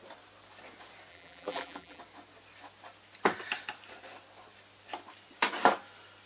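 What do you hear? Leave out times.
Light clicks and taps of tiny model pieces being handled with tweezers and set down on a small wooden display shelf.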